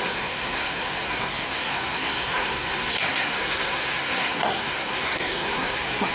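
Broken-wheat kesari with fresh ghee sizzling faintly in a pan on the stove, a steady soft hiss. Two sharp taps, about three and four and a half seconds in.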